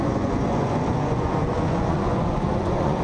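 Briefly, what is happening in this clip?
Engines of a pack of Bonestock stock cars heard from an onboard camera, several engine notes running together and rising and falling in pitch as the throttles open and close.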